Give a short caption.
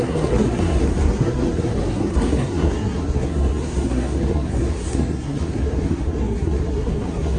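R32 subway train approaching and running in along the platform.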